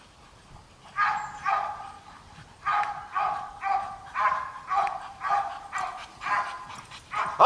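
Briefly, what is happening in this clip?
Police dog in KNPV training barking over and over at a helper in a bite suit, the feigned attack of the exercise: she holds him by barking rather than biting.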